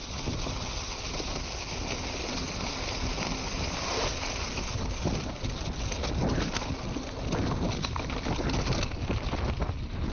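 Wind buffeting an action camera's microphone on a moving Scott Scale 950 hardtail mountain bike, over a steady rumble of the tyres on a leaf-covered dirt trail. The bike rattles and knocks over bumps, busier in the second half.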